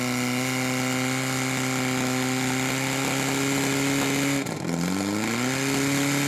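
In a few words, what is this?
fire pump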